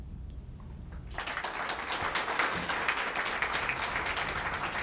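Audience applauding: a low room hum, then clapping from many hands that starts about a second in and keeps going steadily.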